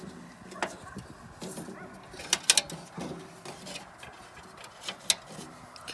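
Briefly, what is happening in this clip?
Scattered light clicks and scrapes of a flat screwdriver working the set screw of the grounding lug on the bare copper ground wire inside a steel meter base, with birds calling faintly in the background.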